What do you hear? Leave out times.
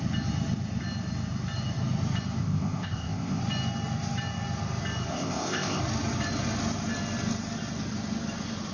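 A freight train passes close by.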